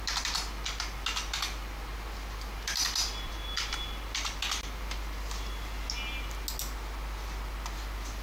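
Computer keyboard keys clicking in a few short runs of taps, thinning to scattered single taps in the second half, over a steady low hum.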